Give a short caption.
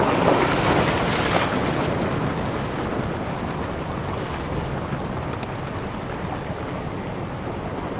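Ocean surf washing against rocks.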